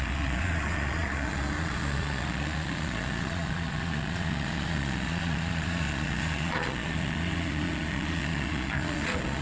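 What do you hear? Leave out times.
Kobelco SK200 hydraulic excavator at work: its diesel engine runs steadily.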